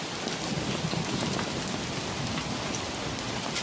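Heavy rain mixed with small hail falling on foliage and a stone path: a steady hiss with scattered sharp ticks.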